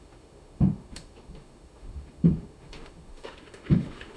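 Close-miked eating and drinking mouth sounds: three low swallows about a second and a half apart, with faint wet clicks between them.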